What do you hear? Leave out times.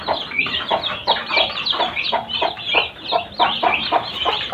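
A brood of newly hatched chicks peeping continuously in a dense stream of high chirps, with lower calls from adult birds now and then underneath.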